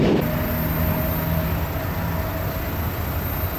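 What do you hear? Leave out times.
Freight cars of a long mixed freight train rolling past, wheels clacking over the rail joints in a steady rumble.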